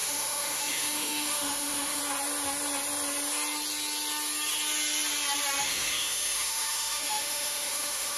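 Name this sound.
power tool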